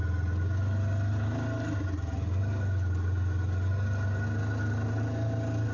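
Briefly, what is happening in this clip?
Polaris RZR side-by-side's engine running under way, heard from inside the open cab.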